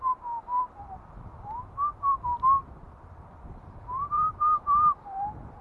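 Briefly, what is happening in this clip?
A man whistling a tune in short wavering phrases.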